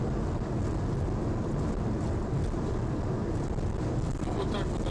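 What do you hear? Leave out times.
Loud, steady road and wind noise inside a car's cabin at motorway speed, dominated by a low tyre rumble.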